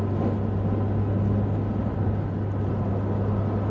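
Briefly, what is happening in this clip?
Steady drone of a car cruising at highway speed, heard from inside the cabin: engine and tyre noise with a low, even hum.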